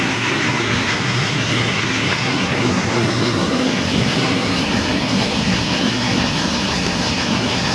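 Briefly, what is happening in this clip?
A motor running steadily: a continuous mechanical drone with a low, even hum.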